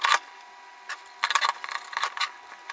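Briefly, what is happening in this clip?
Plastic parts of an LED solar spotlight and its solar panel being handled and fitted together by hand: an uneven run of light clicks, taps and rattles as pieces are pressed and snapped into place and set down on a wooden table.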